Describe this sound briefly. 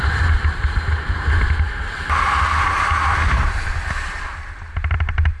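Strong wind buffeting an action camera's microphone while a kiteboard skims over choppy lake water, the spray hissing off the board.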